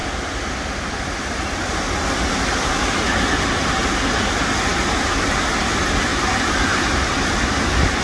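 Steady rushing of a waterfall plunging into a pool.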